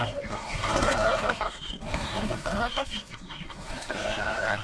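Several domestic chickens clucking and giving short calls, overlapping with one another.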